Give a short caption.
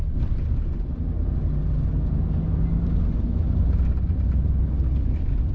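Mitsubishi Fuso Aero Ace coach's diesel engine and road noise heard from inside the cabin while driving: a steady low rumble whose engine note rises and falls a little with speed.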